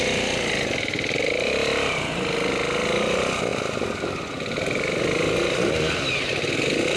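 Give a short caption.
Trials motorcycle engine running at low revs on a steep rocky climb, with repeated short blips of the throttle that rise and fall in pitch.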